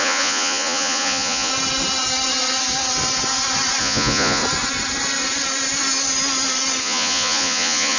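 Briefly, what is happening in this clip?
Small two-stroke engine of a radio-controlled racing boat running at high revs: a steady, high-pitched buzzing whine that wavers slightly in pitch.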